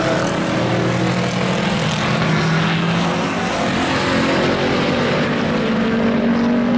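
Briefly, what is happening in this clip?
Several hobby-class pickup race trucks running at racing speed together, their engines overlapping, each pitch rising and falling as they accelerate and lift through the turns.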